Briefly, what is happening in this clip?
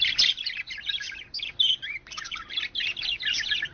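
Budgerigars chattering in breeding-season calls: a dense, unbroken stream of quick chirps, squawks and warbles, the excited courtship chatter used to bring budgies into breeding condition.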